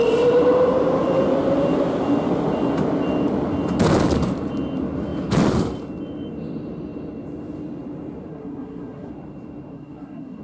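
Madrid Metro series 8400 electric train at the platform: an electric whine gliding upward, with a high warning beep repeating over it. About four seconds in come two loud rushes of noise a second and a half apart, and then a quieter steady hum inside the car.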